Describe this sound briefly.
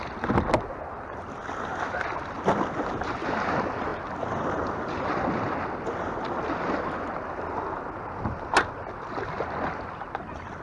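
Waves washing in the shallows and wind buffeting the microphone.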